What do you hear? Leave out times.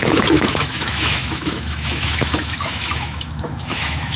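Dishes being washed by hand in a bucket of water.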